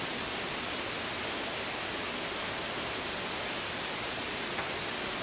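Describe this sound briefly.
Steady, even rushing noise.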